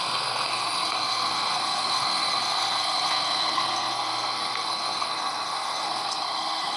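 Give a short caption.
HO scale model diesel locomotives' sound-decoder engine sound, a steady diesel drone from small onboard speakers as a locomotive creeps along the track, with a few faint clicks.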